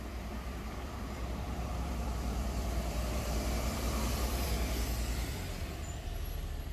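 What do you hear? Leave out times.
Articulated gas-fuelled (CNG) city bus passing close by.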